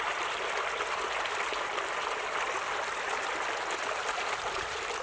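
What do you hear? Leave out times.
Muddy rainwater runoff rushing and splashing as it pours over a small drop in a village stream channel.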